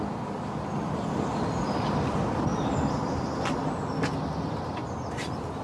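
Outdoor street ambience: a steady rumble of traffic, with a few sharp clicks in the second half.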